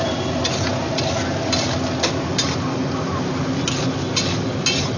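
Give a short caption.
Metal spatula stirring chopped vegetables on a large flat tawa griddle, scraping and clanking irregularly against the metal over a steady frying sizzle.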